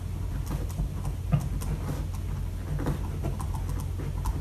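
Pen writing on paper: faint, irregular ticks and light scratches of the nib, over a steady low hum.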